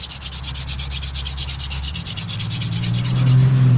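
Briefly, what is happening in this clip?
Hand-drill friction fire.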